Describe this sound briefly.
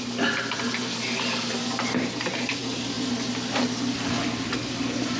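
Water running and rushing in a kitchen sink being cleared of a grease-and-food clog.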